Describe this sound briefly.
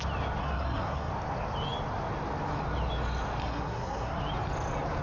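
A few faint, sharp taps of tennis balls being hit and bouncing on the far side of a hard court, over a steady low outdoor rumble, with a few faint bird chirps.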